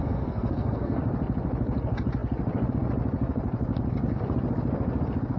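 ATV engine running steadily at low trail speed with a rapid, even pulsing note, the quad rattling over a rocky trail with a couple of sharp knocks about one and a half and four seconds in.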